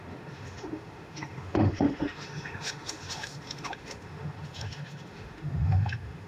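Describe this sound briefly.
Close-up eating sounds of a crispy chicken burger: biting and chewing with small wet mouth clicks and crunches.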